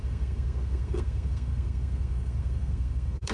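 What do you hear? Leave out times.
Troy-Bilt riding mower engine running steadily on starter fluid.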